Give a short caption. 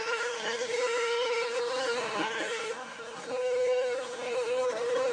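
DeWalt benchtop thickness planer running with a loud, steady high-pitched whine while a board passes through.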